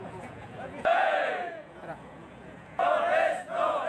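A crowd of protesters shouting a slogan together over a background murmur: a loud shout about a second in and again near the end, the start of a repeated rhythmic chant.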